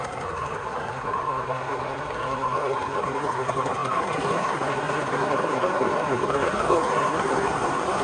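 Steinel SH4 horizontal milling machine running with its milling cutter taking a 1.5 mm cut across an aluminium bar: a steady machine hum with a rough cutting noise, growing slightly louder about halfway through.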